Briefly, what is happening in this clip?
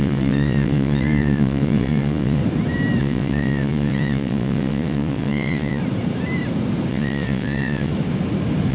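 Steady low wind rumble over open water.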